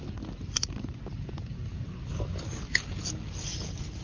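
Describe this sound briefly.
Scattered faint crackles and clicks of dry leaf litter, over a steady low rumble.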